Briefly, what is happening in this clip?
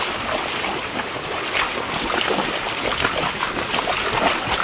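A herd of cattle wading through a shallow stream: hooves splashing in the water, many irregular splashes over a steady rush of water.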